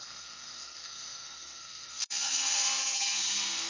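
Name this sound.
wood lathe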